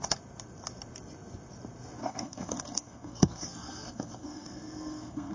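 Sharp clicks and knocks as the battery pack and door of a Fujifilm FinePix A210 camera are snapped shut. About three and a half seconds in comes a faint, brief whir from the camera as it powers on.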